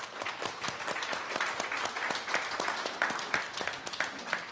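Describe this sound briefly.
Small audience applauding.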